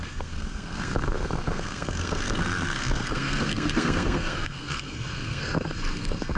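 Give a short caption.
Honda 250 motocross bike engine heard from on the bike as it is ridden around a dirt track, the revs rising and falling over and over as the rider accelerates, shifts and backs off. Wind rushes over the microphone, and frequent short knocks come through as the bike hits bumps.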